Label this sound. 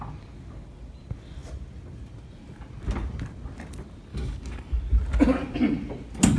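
car starter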